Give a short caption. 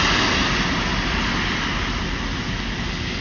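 A vehicle passing by.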